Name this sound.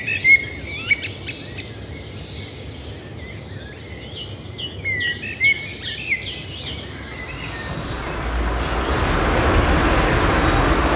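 birds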